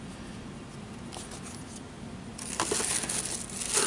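Tissue paper crinkling and rustling as a hand rummages through a box, starting a little past halfway and carrying on with many small crackles.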